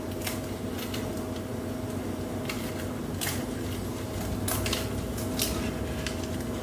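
Baking paper rustling and crackling in short bursts, with small eggshell cracks, as eggs are cracked into avocado halves in a paper-lined baking dish. A faint steady hum runs underneath.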